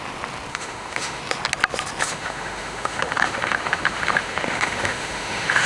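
Irregular clicks and crunches from someone moving close to the microphone, the sharpest about one and a half seconds in, with clusters of short taps later; the model's motor is not running.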